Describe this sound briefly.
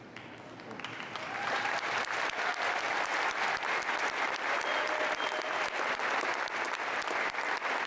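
Audience applauding.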